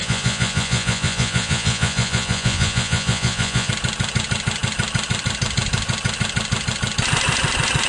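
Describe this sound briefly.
Wolseley WD8 single-cylinder side-valve petrol stationary engine running steadily.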